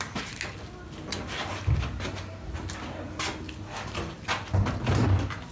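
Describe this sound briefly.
Manual tire changer's steel lever bar being worked around a small wheel rim to lever the tire bead off: scattered clicks, scrapes and metal knocks.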